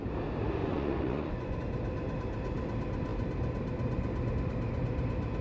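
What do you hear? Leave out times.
Electric light rail vehicle pulling away from the stop.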